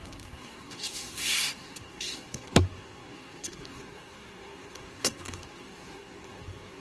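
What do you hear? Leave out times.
Plastic building bricks being pressed and snapped together by hand.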